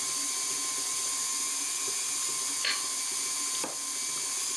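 Electric mixer running steadily with a high motor whine, beating a creamed butter, sugar and golden syrup mixture. A short sharp knock about three seconds in.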